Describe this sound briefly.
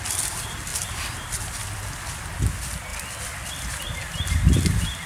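Footsteps swishing through grass and leaf litter on a woodland path, while a bird calls a few times in short series of evenly repeated high notes.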